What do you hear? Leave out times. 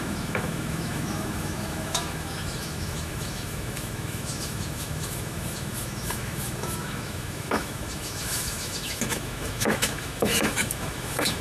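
Knife chopping lotus root on a round wooden cutting board. A few lone knocks come first.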